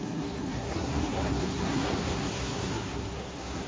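Ocean surf: a wave breaking and washing in over shallow water, a loud rush that swells about a second in and eases off toward the end.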